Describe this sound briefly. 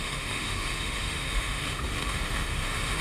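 Steady wind and water noise aboard a sport-fishing boat, with a low rumble underneath.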